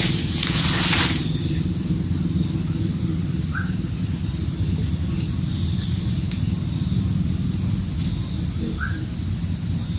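Steady, high-pitched chorus of insects with an even, fast pulse, over a low steady rumble. A brushing rustle sounds in the first second, and a few short single chirps come later.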